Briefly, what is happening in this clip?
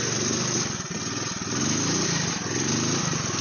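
Single-cylinder 420cc Power Fist engine in a Polaris Sportsman ATV, working under load as the quad climbs over rocks.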